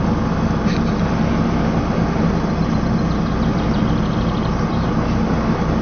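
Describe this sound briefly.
Steady low hum of a vehicle engine idling, unchanging in level.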